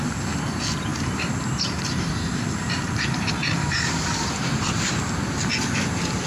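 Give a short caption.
Light clicks and scuffs of dogs' paws on a gravel dirt path, over outdoor background noise. A rooster crows faintly in the distance.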